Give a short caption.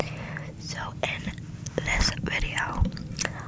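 A young woman whispering close into a microphone, with frequent short, sharp mouth clicks throughout.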